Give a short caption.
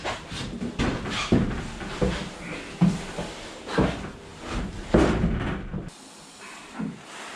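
Knocks, thuds and scrapes of a heavy wooden loudspeaker cabinet being handled, its lid opened and shut. The handling comes in two bouts, with a quieter stretch of steady hiss between them.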